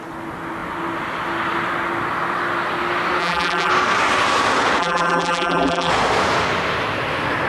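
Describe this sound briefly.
Airbus A330-300's two GE CF6-80E1 turbofans at takeoff thrust during the takeoff roll: a loud jet roar that grows louder as the airliner accelerates toward the runway end.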